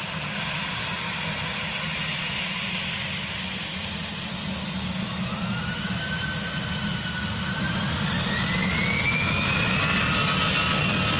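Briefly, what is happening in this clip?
Airbus A320-214's CFM56 jet engines running with a steady rumble as the airliner taxis.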